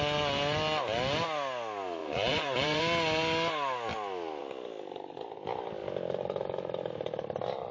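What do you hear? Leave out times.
Maestro two-stroke chainsaw running at high revs through sengon laut logs, its pitch dipping and climbing back again and again.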